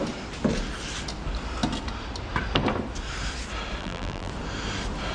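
Long wooden battens being handled and set in place in a truck trailer, knocking against the load and trailer several times over a steady low rumble.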